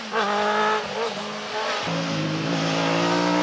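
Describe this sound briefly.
Racing motorcycle engines at full race pace, one bike after another, with the revs rising and falling repeatedly as the riders brake into corners and accelerate out.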